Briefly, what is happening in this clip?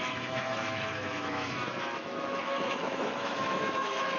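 A pack of 600 cc racing motorcycles at high revs, several engine notes overlapping, their pitches falling as they go by and rising again as the riders accelerate.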